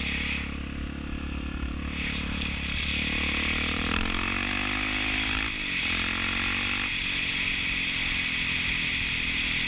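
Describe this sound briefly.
Honda XR650L's air-cooled single-cylinder four-stroke engine running under way, its note rising and falling with the throttle.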